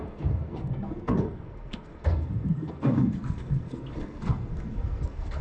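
Hands handling a fish burger on a wooden chopping board, pressing the bun together and lifting it: soft irregular knocks and rustles.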